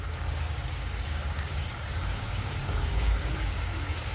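Fermented soybean mixture simmering and sizzling in a steel wok on a gas burner: a steady hiss with fine crackle.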